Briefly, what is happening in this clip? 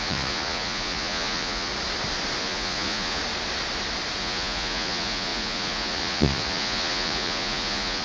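Steady rushing wash of the sea along the side of a moving cruise ship, heard from a cabin balcony, with a few soft low bumps.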